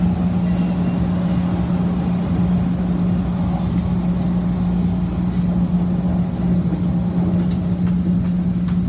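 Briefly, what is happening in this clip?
Inside a CTA 2600-series rapid-transit railcar.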